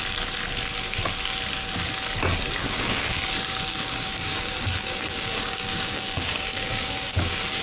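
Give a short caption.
Sliced onions sizzling in hot oil in a nonstick frying pan while being fried until pink, stirred with a spatula that gives a few light knocks and scrapes against the pan. A faint steady hum runs underneath.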